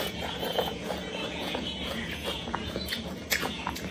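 Chewing a mouthful of panipuri: small wet crunches and mouth clicks as the fried puri shell breaks up, scattered irregularly.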